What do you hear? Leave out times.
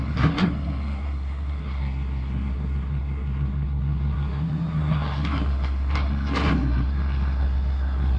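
CAT 320 hydraulic excavator's diesel engine running under load as it digs mud, its pitch dipping and rising from time to time, with scattered clanks and knocks from the working machine.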